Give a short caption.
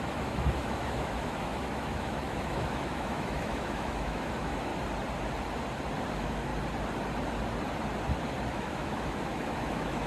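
Steady rush of fast-flowing, turbulent river floodwater, with a low rumble underneath. The low rumble swells.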